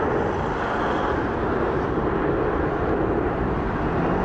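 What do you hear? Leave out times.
Jet engine noise from an Airbus A350's twin Rolls-Royce Trent XWB turbofans as the airliner passes overhead in a banking climb: a steady, even rush.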